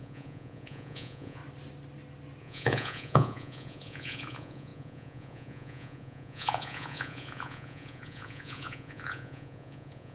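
Water poured from a cup into a pressure cooker of rice for biryani, splashing in separate pours, over a faint steady hum.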